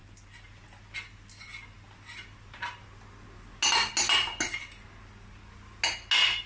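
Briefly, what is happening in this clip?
A metal spoon scraping and clinking against a small stainless-steel saucepan as thick caramel is scraped out into a metal tin mould.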